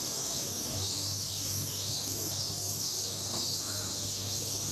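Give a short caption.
Summer cicadas droning steadily.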